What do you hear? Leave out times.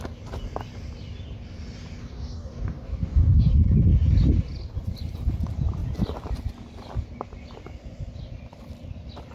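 Footsteps crunching on gravel as someone walks slowly around, with scattered light clicks.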